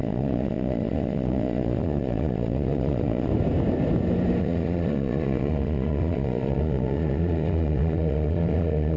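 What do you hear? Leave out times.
Ski-Doo snowmobile engine running under way.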